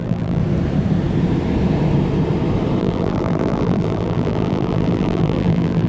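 Automatic gantry car wash's dryer blowers running over the car, a loud, steady rumbling rush of air heard from inside the car.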